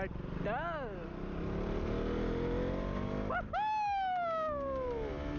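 KTM RC 200's single-cylinder engine pulling hard as the bike gathers speed, its pitch climbing steadily for about three seconds. A brief break comes just before three and a half seconds in, then a sharper tone falls in pitch over about a second and a half.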